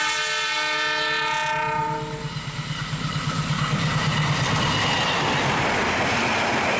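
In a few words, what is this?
train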